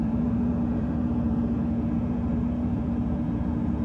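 30-ton Addison rooftop HVAC unit running with a compressor on: a steady mechanical hum with a constant low droning tone.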